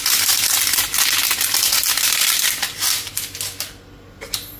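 Granulated Magic Sarap seasoning being shaken from its packet onto raw pork cubes in a non-stick pan: a rapid patter of small ticks and crinkles for about three seconds, thinning out, then a few separate clicks near the end.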